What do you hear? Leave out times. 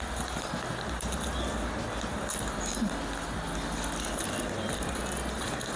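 Plastic sachet of powdered peel-off mask being handled and pulled open: faint crinkling with scattered sharp crackles.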